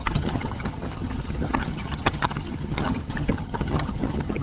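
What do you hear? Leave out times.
Mountain bike riding over a rough trail: a steady low rumble of tyres and wind under frequent irregular sharp knocks and rattles from the bike.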